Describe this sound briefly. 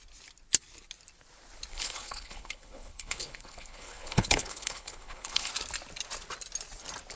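Metal climbing hardware, a rope ascender and carabiners, clinking and jangling during a fixed-rope ascent.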